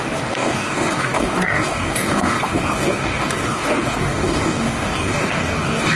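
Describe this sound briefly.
Young water buffalo feeding with its head inside a plastic drum: irregular clicks and knocks of its muzzle and the feed against the drum.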